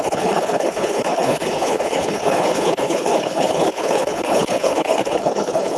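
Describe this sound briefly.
Steady engine and rotor drone of a helicopter, heard from on board.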